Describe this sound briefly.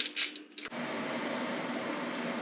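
A knife slicing through a meatloaf, the blade scraping and knocking against the parchment-lined sheet pan in several loud strokes.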